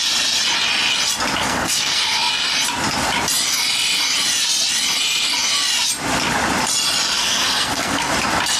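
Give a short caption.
Steel talwar blade being ground on a spinning grinding wheel: a steady, harsh rasping hiss of metal on abrasive.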